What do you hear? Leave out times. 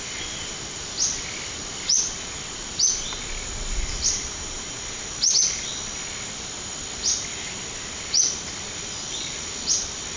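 Forest ambience: a steady high insect drone.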